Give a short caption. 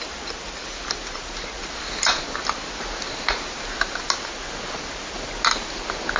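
Scattered sharp clicks and taps at an irregular pace.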